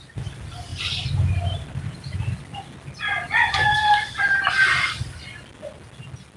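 A rooster crowing once: one drawn-out call of about two seconds, starting about three seconds in, with a low rumble before it.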